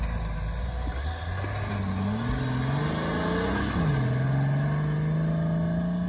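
Nissan Patrol off-road 4x4 engine accelerating hard, the revs climbing, dropping sharply once nearly four seconds in at a gear change, then pulling up again as it drives away.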